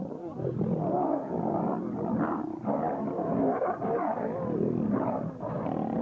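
Two male lions fighting, roaring almost continuously with only brief breaks.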